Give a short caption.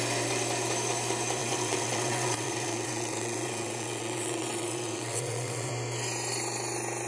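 Vertical bandsaw running steadily with a low motor hum, its blade cutting through half-inch aluminum plate.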